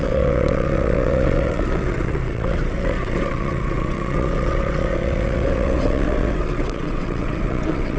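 Motorcycle engine running at a fairly steady pace while the bike is ridden over rough off-road ground, with a few light clicks of clatter.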